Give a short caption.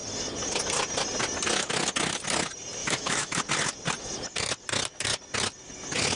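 Hand hammer striking the aluminium (Birmabright) body panels of a Land Rover Series 2a.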